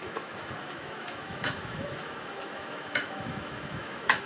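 A few sharp, irregular clicks and taps of tableware on a glass tabletop while someone eats rice with their fingers from a bowl.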